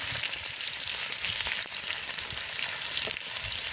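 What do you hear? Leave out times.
Fish frying in hot oil in a steel wok: a steady sizzling hiss with many small crackles and pops.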